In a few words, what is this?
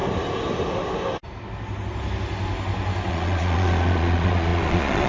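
freight train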